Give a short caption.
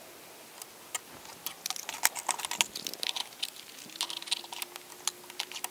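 Rapid irregular clusters of small clicks and taps from handling the FX Impact MKII air rifle at its action, with no shot fired.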